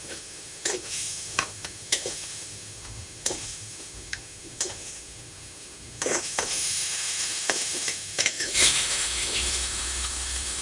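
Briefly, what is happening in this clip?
Chicken pieces sizzling in hot oil in a wok, with a ladle repeatedly knocking and scraping against the wok as they are stirred. The sizzle swells louder now and then as the pieces are turned.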